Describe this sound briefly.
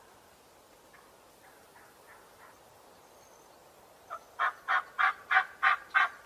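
Turkeys gobbling.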